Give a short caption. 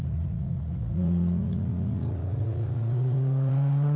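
K24-swapped Honda Civic Si's four-cylinder engine heard from inside the cabin while driving.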